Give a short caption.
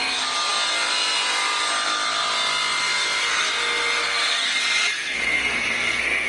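A Ridgid table saw comes up to speed suddenly and rips through a wooden board.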